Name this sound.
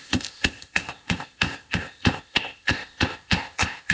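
hammer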